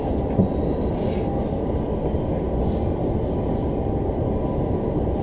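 Steady low hum inside a standing JR E233 series 5000 commuter train car, with a brief hiss about a second in.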